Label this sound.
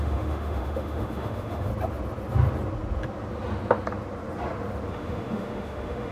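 hot air gun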